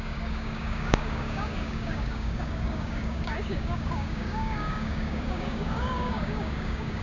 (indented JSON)
{
  "title": "Chiayi - Skateboarding youth",
  "date": "2013-07-26 17:51:00",
  "description": "in the Park, Skateboarding youth, Sony PCM D50 + Soundman OKM II",
  "latitude": "23.48",
  "longitude": "120.45",
  "altitude": "38",
  "timezone": "Asia/Taipei"
}